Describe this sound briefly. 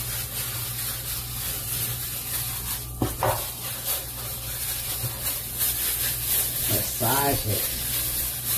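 Plastic-gloved hands rubbing and squishing oiled, seasoned raw ribeye steaks.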